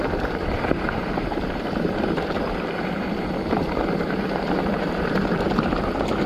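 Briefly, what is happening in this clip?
A 2021 Polygon Siskiu N7 mountain bike rolling along a dirt trail, with wind rumbling on the camera microphone over the rattle of tyres and bike.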